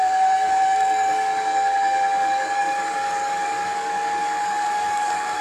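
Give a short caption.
Janome 525S sewing machine's motor running at full speed to wind a bobbin.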